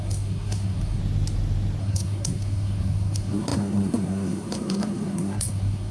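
Scattered light clicks and taps of small metal tool parts (a socket, a socket adapter and screwdriver bits) being handled, fitted together and pulled from a plastic case, over a steady low hum.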